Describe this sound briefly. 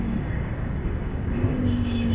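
Road traffic: motor vehicles passing along a street, their engines rising and falling in pitch over a steady low rumble.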